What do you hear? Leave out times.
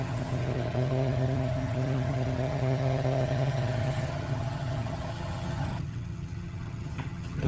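Diesel engine of a long-reach Hitachi Zaxis excavator on a pontoon barge running steadily, a low drone with a higher whine that comes and goes several times as it works.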